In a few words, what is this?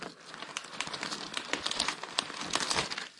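baking paper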